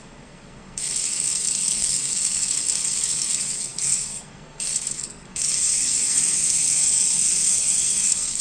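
VEX robot arm's electric motors driving its plastic gear trains, a grinding gear whir in separate moves: a brief one near the start, a run of about three seconds, two short bursts, then another run of about three seconds that stops just before the end.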